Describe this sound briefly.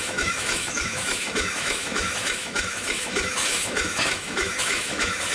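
A 10-horsepower steam engine running under steam, its exhaust beating in a fast, even rhythm over a steady hiss of escaping steam, some of it from a leak.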